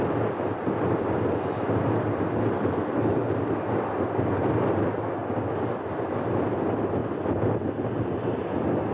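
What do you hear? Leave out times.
Boeing 787 Dreamliner's Rolls-Royce Trent 1000 jet engines running at taxi power as the airliner rolls past close by.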